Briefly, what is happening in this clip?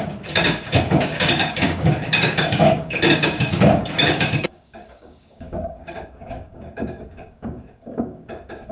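A hoist lowering a cut-off car roof on its chain, with rapid metallic ratchet clicking and chain rattle.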